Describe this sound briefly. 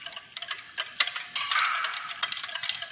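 Wire whisk beating a thin liquid batter in a glass bowl.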